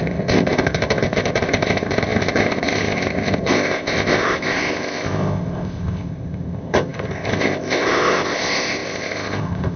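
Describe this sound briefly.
Chevrolet Silverado pickup's engine revving hard against a two-step rev limiter.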